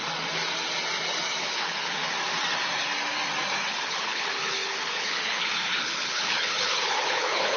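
A jet-powered plane's engine running loudly and steadily, a dense rushing noise with a faint underlying engine hum, growing slightly louder near the end.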